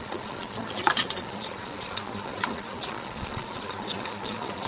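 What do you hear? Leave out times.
Wire balloon whisk beating powdered milk into an egg-and-sugar batter in a ceramic bowl.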